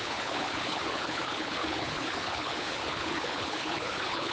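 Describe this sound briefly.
Forest stream rushing steadily, a loud, even wash of flowing water.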